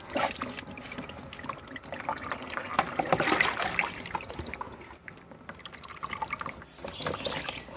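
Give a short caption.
Water poured from a plastic jug over a wet puppy standing in a plastic tub, trickling and splashing unevenly as shampoo is rinsed from its coat.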